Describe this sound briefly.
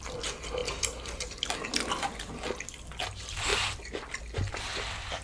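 Close-up wet eating sounds of bulgogi hot pot with glass noodles: chewing and slurping of noodles and broth.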